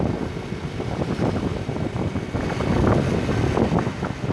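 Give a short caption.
Wind buffeting a moving microphone, gusting up and down, over the running engine and road noise of traffic.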